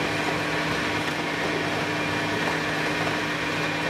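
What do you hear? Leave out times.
EPS hot melting machine running while it extrudes melted polystyrene foam from its die: a steady machine drone with a constant hum.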